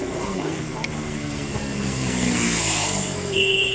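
A motor vehicle's engine running, its pitch falling slowly as it goes, with a short high tone near the end.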